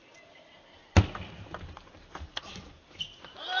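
Table tennis ball struck by rackets and bouncing on the table during a short rally: one sharp, loud knock about a second in, then a few fainter clicks.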